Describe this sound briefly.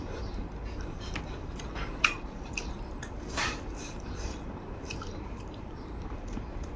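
Chewing and mouth sounds of a person eating rice by hand.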